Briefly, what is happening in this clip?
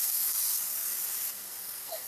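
Beef pieces sizzling as they sear in a hot pan.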